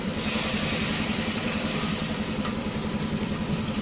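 A cup of water poured into a pressure cooker of hot fried mutton masala: a hiss of water hitting the pot that starts about half a second in and fades after a couple of seconds. Under it runs a steady low hum with a fast even pulse.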